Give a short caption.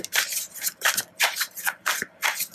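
A tarot deck being shuffled by hand.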